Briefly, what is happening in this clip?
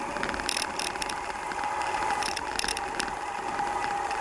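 Traxxas Slash Ultimate RC truck driving, heard from a camera mounted on the truck: its electric motor and drivetrain give a steady whine, with frequent sharp clicks and rattles from the chassis.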